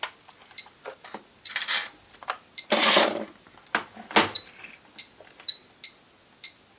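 Hupra radiation meter giving short high beeps at irregular intervals, one per detected count, about nine of them, here counting background radiation. Knocks and rustles of the meter being moved and set down on the worktop, loudest about three and four seconds in.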